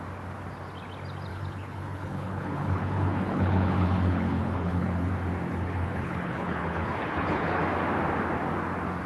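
Traffic crossing the bridge overhead: a low engine drone and tyre noise that swells to its loudest about four seconds in and eases off near the end.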